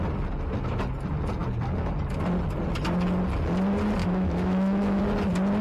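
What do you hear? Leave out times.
Rally car's engine heard from inside the cabin at stage speed on gravel, loud throughout, its note held high for long stretches and dipping briefly and climbing again many times as the driver shifts and lifts for corners, with constant tyre and gravel noise underneath.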